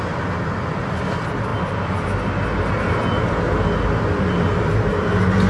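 Steady background noise: a low hum with an even hiss, unchanging throughout and without distinct events.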